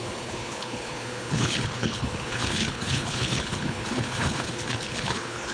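Vacuum cleaner running, its bare hose end sucking small hard debris off cardboard: a steady motor hum with irregular clicking and rattling as pieces are pulled up the hose.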